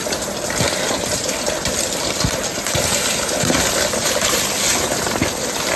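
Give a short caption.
Footsteps of a tramper climbing a steep bush track.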